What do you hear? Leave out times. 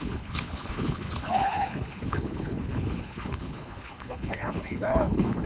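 Wind buffeting the microphone over the splashing of people swimming in a canal.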